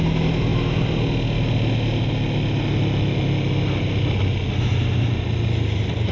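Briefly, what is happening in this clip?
A 1997 Kawasaki ZZR250's 248 cc parallel-twin engine running steadily while the motorcycle cruises along a street, heard fairly quietly with wind and road noise.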